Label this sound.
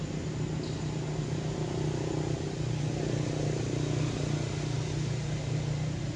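rumble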